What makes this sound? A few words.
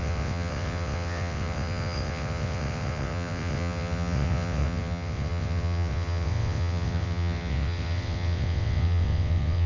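car engine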